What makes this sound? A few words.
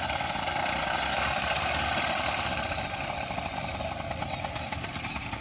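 paramotor engine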